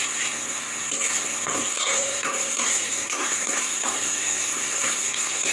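A metal spoon stirs and scrapes chopped onion and green beans frying in an aluminium kadhai, making about a dozen sharp clinks that ring briefly. Under them runs a steady frying sizzle.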